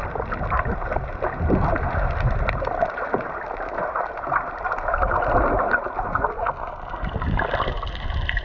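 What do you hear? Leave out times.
Muffled water sloshing and gurgling heard through an underwater camera housing, with uneven low bumps and splashes as swimmers work a fishing net just below the surface.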